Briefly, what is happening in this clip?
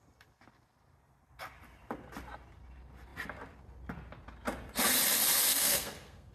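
A cordless power driver spinning out the small 10 mm screws that hold the car's plastic undertray.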